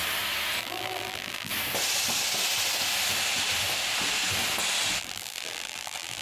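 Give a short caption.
Steady hiss of an automated production line running, with its conveyor belts and pneumatic handling heads at work. A few faint clicks sound over it.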